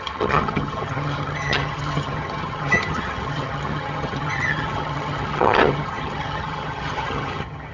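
Boat's outboard motor running steadily at low speed, a low even hum. One short, loud sound cuts across it about five and a half seconds in.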